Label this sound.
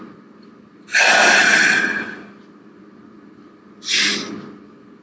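breathing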